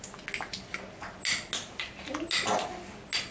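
Metal spoon clinking and scraping against a small glass bowl while stirring a thick cream, a few sharp clinks at uneven intervals.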